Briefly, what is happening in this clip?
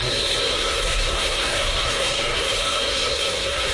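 Gulfstream G600's twin Pratt & Whitney PW815GA turbofans running at taxi power: a steady jet roar with a high whine over a low rumble.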